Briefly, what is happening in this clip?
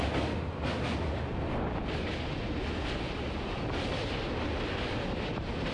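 Rajdhani Express passenger train running at speed, heard from the coach doorway: a steady rumble with wheels clacking over the rails.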